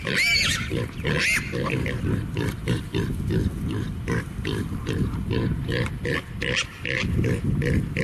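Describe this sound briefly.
Feral pigs squealing and grunting.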